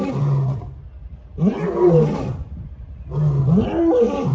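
Male lion roaring, a series of deep roars, one about every two seconds.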